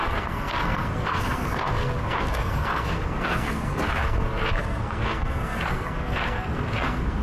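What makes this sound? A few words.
footsteps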